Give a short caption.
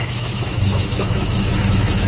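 Crickets chirping steadily in the night, under a low hum that swells up and fades a few times.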